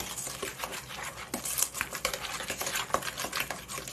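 Wooden spatula stirring a thick chili-flake and gochujang seasoning paste in a stainless steel mixing bowl: continuous wet scraping and clicking against the bowl, starting a moment in.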